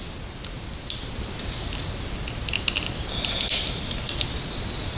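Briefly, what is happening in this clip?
Small metal clicks and light scraping as a motorcycle piston is worked onto its connecting rod with the wrist pin and snap ring being fitted.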